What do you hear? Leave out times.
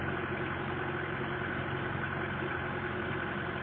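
A vehicle's engine running steadily, heard from inside the cab while driving along a dirt track.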